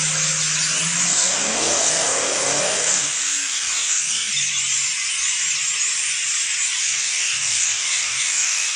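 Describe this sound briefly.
A large flock of small birds calling all at once: a dense, shrill, continuous chatter of many overlapping high chirps.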